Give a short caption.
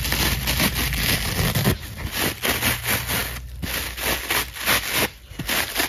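Dry foam kitchen sponge being ripped apart by hand.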